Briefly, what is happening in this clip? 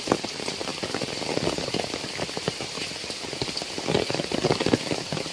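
Heavy rain falling on wet paved ground and the foliage around it, a steady hiss with dense, irregular splashing of drops. Louder spells of splattering come and go.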